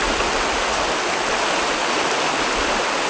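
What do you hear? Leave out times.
Shallow stream running over rocks: a steady, even rush of water, with a couple of faint knocks.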